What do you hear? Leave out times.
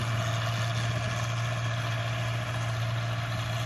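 Old Holland rice combine harvester running steadily as it works through the paddy, its engine giving a constant low drone that holds the same pitch and level throughout.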